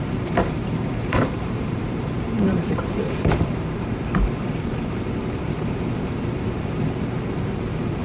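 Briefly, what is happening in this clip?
A few sharp knocks and clicks from a grapevine wreath and craft materials being handled on a worktable.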